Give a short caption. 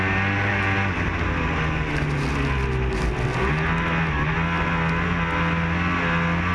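Racing powerboat engine running hard at speed, heard onboard with the rush of water and wind.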